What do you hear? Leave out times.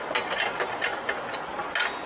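Irregular small metallic clicks and ticks as a saree guard's bracket and mounting bolt are worked into place by hand on a motorcycle's rear frame.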